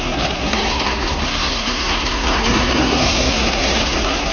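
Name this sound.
tractor reaper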